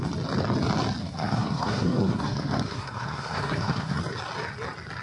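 Steady rushing noise of heavy rain.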